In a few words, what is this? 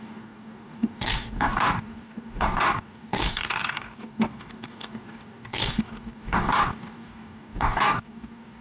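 clicks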